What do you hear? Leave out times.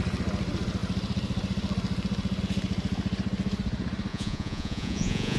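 Motorcycle engine running steadily.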